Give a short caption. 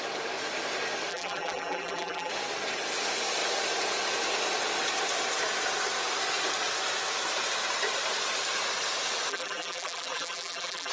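Diesel tractor engine running steadily under load as it drags a rear drive harrow through a flooded rice paddy, puddling the mud, with a steady noisy hiss over the engine hum.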